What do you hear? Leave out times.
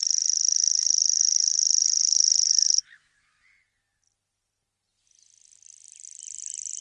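Grasshopper warbler reeling: a high, unbroken trill in four stretches with short gaps between. The first three stop abruptly, and the last swells in gradually.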